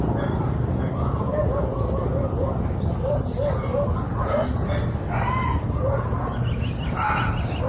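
Birds calling outdoors in many short, repeated chirps, with one louder call about six and a half seconds in, over a steady low rumble.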